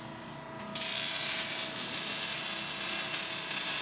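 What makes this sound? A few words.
power tool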